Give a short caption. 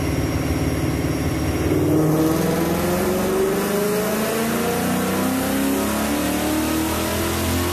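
Gen 3 Coyote 5.0 V8 in a 2020 Mustang GT, breathing through Stainless Works 2-inch long-tube headers, on a chassis dyno.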